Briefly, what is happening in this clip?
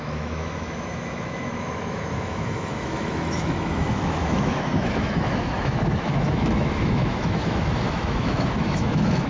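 Stadler Citylink tram-train running, first heard inside the car as steady low ride rumble.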